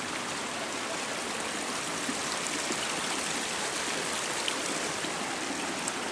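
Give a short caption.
A creek rushing steadily, the sound of flowing water, with a few faint ticks.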